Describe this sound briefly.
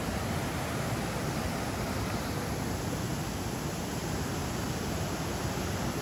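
Several waterfalls spilling over a cliff into a lake pool: a steady, even rush of falling and splashing water.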